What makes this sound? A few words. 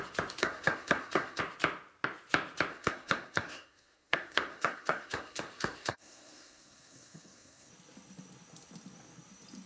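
knife chopping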